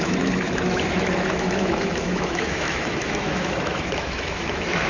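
Indoor ornamental fountain: thin streams of water running steadily from its spouts and trickling into the metal basin.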